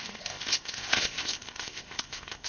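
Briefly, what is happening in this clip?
Crinkly plastic packaging of a makeup brush set being handled and opened.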